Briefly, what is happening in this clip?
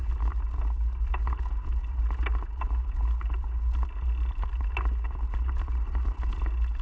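Wind buffeting the microphone of a camera riding along on a mountain bike, a loud steady low rumble, with frequent small knocks and rattles as the bike rolls over the bumpy dirt trail.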